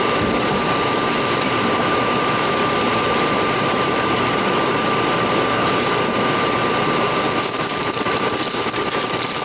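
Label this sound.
small motor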